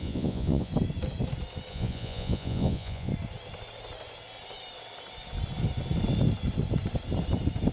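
Scale RC bulldozer's electric drive and gears whining faintly as it tracks across the dirt, under heavy wind buffeting on the microphone that eases for a moment midway.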